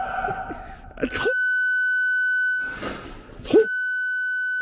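Two long, steady censor bleeps, a single tone with overtones, about a second apart, that completely replace the audio as if blanking out swearing. Brief voice sounds come before and between them.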